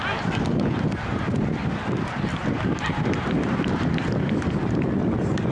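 Wind on the microphone over background voices, with several sharp taps from players hitting the ball during a roundnet rally.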